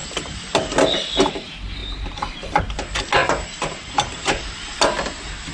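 Metal throttle bodies of an individual-throttle-body kit clicking and knocking against each other and the intake studs as they are handled and slipped onto the studs: scattered light knocks at irregular intervals.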